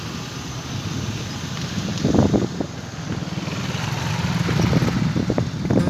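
Outdoor rumble of vehicle engines and traffic, with wind buffeting the microphone; a few sharp knocks come about two seconds in and again near the end, along with a short pitched tone.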